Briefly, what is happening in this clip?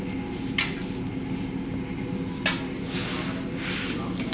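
Steel ladle scraping and clinking on a large iron tawa as oil is spread over the hot surface, with frying sizzle underneath.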